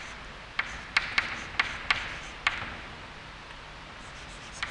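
Chalk writing on a blackboard: a quick run of sharp chalk taps with faint scratching between them over the first three seconds, then one more tap near the end.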